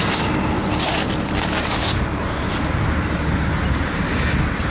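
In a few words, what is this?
footsteps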